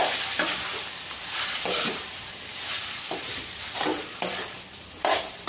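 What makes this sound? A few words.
stirring pot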